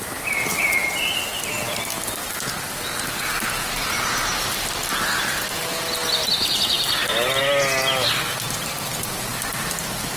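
Sheep bleating a few times, the loudest a wavering bleat about seven seconds in, with faint birdsong chirping behind.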